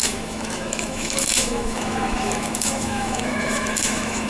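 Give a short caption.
Fresh mint leaves being pinched and snapped off their stems by gloved hands, giving about six sharp little snaps and crackles spread irregularly over a faint steady hum.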